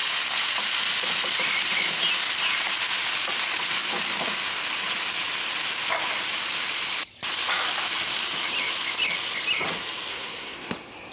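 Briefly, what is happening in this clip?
Beef chunks, onions and chopped tomatoes sizzling steadily in a hot wok, with small crackles and pops as a spatula stirs them.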